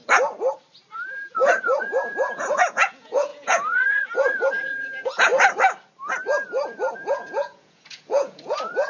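Small dog yapping in quick runs of short high barks, about four or five a second, broken by higher drawn-out whines that rise and then hold.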